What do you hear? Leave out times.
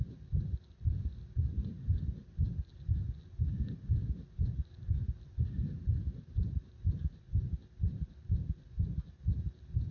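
Human heart beating, heard close up.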